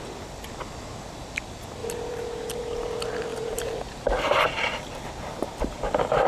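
Phone ringback tone played on speakerphone: one steady two-second ring about two seconds in, the call still unanswered. About four seconds in there is a sharp knock and scrape as the phone is set down on the concrete ledge, with more scuffing near the end.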